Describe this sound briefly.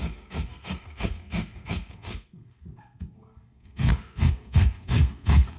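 Peeled raw beet being grated by hand on a grater.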